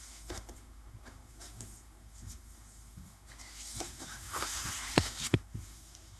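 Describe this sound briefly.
Gloved hands handling paper scratch-off lottery tickets on a wooden table: faint paper rustling and light taps.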